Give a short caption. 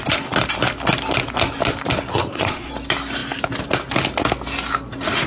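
Metal ladle clinking and scraping against a steel pot while stirring okra sauce.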